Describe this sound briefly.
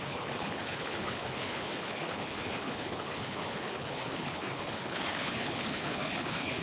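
Steady rain falling on standing floodwater and wet leaf litter, a constant hiss whose tone shifts abruptly a few times.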